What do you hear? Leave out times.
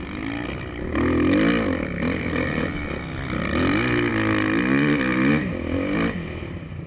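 Motocross bike engine heard from the rider's own helmet, revving hard and dropping off again and again as it accelerates out of turns and shifts.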